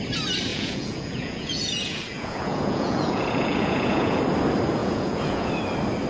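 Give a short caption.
Nature ambience.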